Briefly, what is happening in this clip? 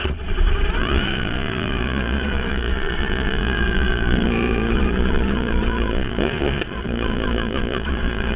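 2018 Yamaha R1's crossplane inline-four engine running at speed on track, with steady wind rush over an onboard microphone.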